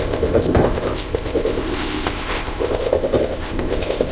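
Pen writing on notebook paper: faint scratching strokes in several short runs, with small ticks of the pen tip.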